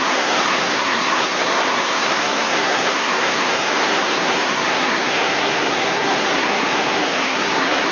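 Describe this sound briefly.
Loud, steady rush of a river in flood, its churning brown whitewater swollen by heavy rain.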